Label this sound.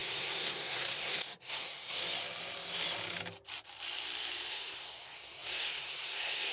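power tool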